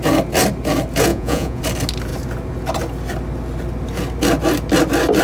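Refrigerator drain tube being cut by hand, a quick run of rasping back-and-forth strokes, about three or four a second, that eases off in the middle and picks up again near the end.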